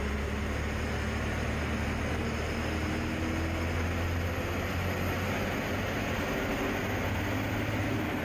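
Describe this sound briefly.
A vehicle driving on a mountain road: steady engine and road rumble.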